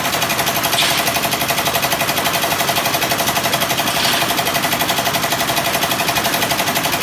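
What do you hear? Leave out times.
A concrete mixer with a skip hoist running steadily: its engine knocks rapidly and evenly, with a steady whine.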